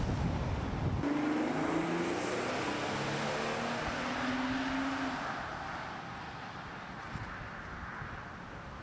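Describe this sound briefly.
A car passing and driving off down the road, its engine and tyre noise fading away.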